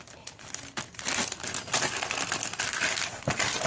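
Packaging crinkling and rustling as it is handled, a dense run of small crackles that grows busier and louder from about a second in.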